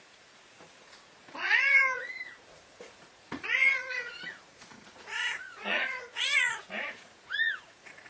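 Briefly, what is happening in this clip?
Adult Bengal cat meowing over and over.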